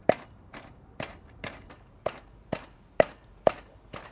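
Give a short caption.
Wooden pestle pounding in a mortar.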